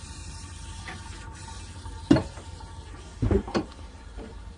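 A few light knocks and clicks from cast-iron cistern parts being handled, the sharpest about two and a half seconds in and a pair near the end, over a steady hiss.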